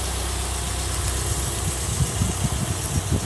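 A vehicle engine idling with a steady low hum. Irregular low thumps come in over the second half.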